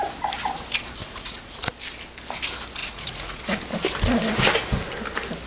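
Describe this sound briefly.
Young Stabyhoun puppies making many short whimpers and grunts as they explore, over the crinkle and scratch of their paws on a plastic tarp.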